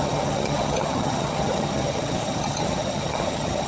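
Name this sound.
computer mouse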